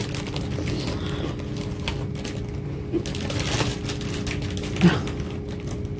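Thin plastic snack bag crinkling as it is handled, with scattered crunches as hard orange snack sticks (Dominican 'rabitos') are bitten off and chewed.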